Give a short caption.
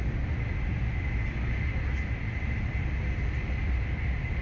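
Renfe AVE Siemens S-103 high-speed train cruising at speed, heard inside a passenger coach.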